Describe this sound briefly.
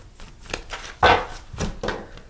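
Oracle cards being shuffled by hand: a run of soft card clicks and flicks.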